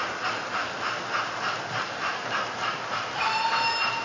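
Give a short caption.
Model railway trains running round the layout, making a steady, fast, evenly rhythmic clatter that carries on throughout.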